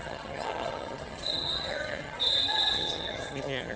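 A wrestling referee's whistle blown twice, a short blast and then a longer, louder one, over the murmur of voices in a gym.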